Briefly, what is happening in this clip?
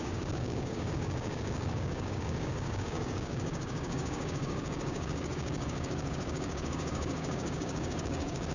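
Light helicopter in flight, heard from inside the cabin.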